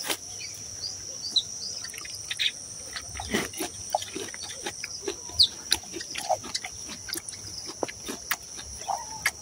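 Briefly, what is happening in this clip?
Close-up chewing of crunchy fried grasshoppers (nsenene): faint, irregular crisp crunches and mouth clicks as they are bitten and chewed. A steady high-pitched hum runs underneath.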